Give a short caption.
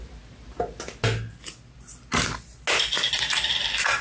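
Clear slime full of round beads being squeezed, pressed and stretched by hand, giving irregular wet crackles, pops and squishes in short bursts.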